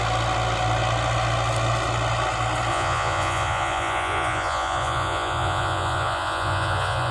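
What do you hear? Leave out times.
Kubota M6040 tractor's diesel engine running steadily under load as it drives a rear rotary tiller through dry field soil.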